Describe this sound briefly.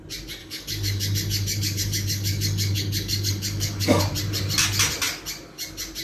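Caged little spiderhunter (pijantung pisang) singing in full voice.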